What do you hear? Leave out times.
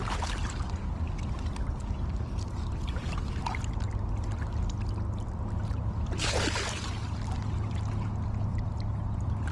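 Wind rumbling on the microphone over running river water, with a few brief louder noises.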